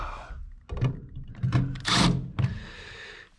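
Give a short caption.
Irregular knocks, clicks and scraping of hand tools and parts being handled.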